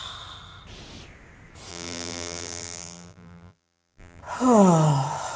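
A woman breathing audibly into a close microphone during guided breathwork: a breathy in-breath about one and a half seconds in, then a voiced sigh on the out-breath near the end that falls in pitch as she lets go.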